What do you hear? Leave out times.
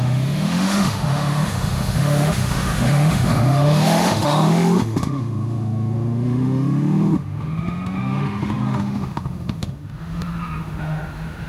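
Rally cars driven hard on a loose dirt stage, first a Subaru Impreza. The engines rev up and drop back again and again through gear changes and lifts, with tyre and gravel noise. The sound changes abruptly a couple of times as one car gives way to the next.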